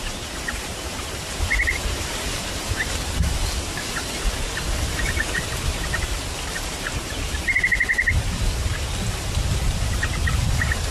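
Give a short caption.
Caged trao trảo birds calling.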